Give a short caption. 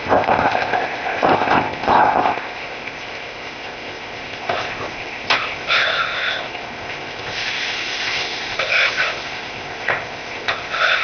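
Pancake batter being stirred with a utensil in a bowl: several short bursts of scraping and clinking.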